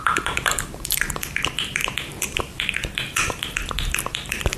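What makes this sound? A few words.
finger snapping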